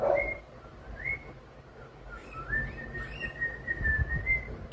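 Cockatiel whistling. It opens with a brief noisy burst, gives a couple of short rising whistle notes, then holds one long, slightly wavering whistle.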